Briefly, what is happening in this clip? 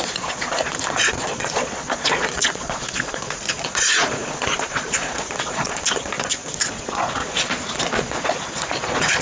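Two people eating chowmein noodles close to the microphone: chewing and slurping, with short clicks of metal forks against plates.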